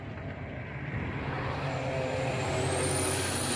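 Road traffic on an expressway: a passing vehicle's engine and tyre noise, building louder from about half a second in.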